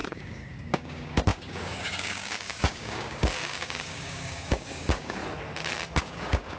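Airborne 'Large Plane Flying at Night' flyer firework going off overhead: about ten sharp firecracker bangs at uneven intervals, with a stretch of crackling about one and a half seconds in.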